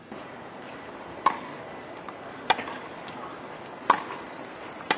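Tennis racket strings hitting the ball in a baseline rally: four sharp strikes, about one every 1.2 to 1.4 seconds, with a few fainter ticks between them.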